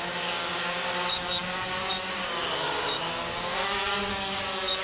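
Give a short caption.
RC Timer S1100 octacopter's eight electric motors and propellers whirring as it takes off, hovers and climbs. The whir is made of several tones at once, and its pitch sags and rises again as the throttle changes.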